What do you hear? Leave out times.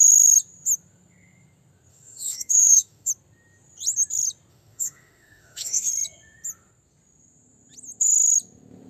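Blue-crowned hanging parrot (serindit) giving short, shrill, very high calls, calling out to a rival.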